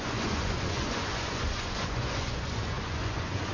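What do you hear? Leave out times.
Steady rushing noise of wind and road on an outside-mounted camera microphone as an off-road vehicle drives a wet dirt trail, with water sloshing and splashing later on as it fords a muddy creek.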